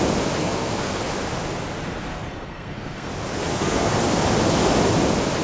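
Ocean surf: a wash of waves swelling and ebbing twice, fading out near the end.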